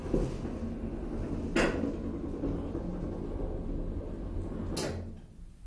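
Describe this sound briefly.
Observatory dome rotating.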